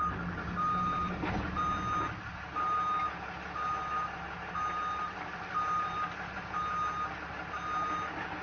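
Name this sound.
backup alarm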